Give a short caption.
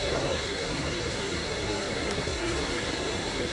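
Steady engine and road noise of a moving bus, heard from inside its cabin.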